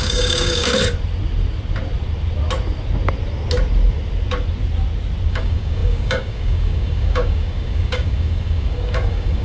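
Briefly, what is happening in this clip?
Antique Frisian tail clock movement ticking faintly and steadily.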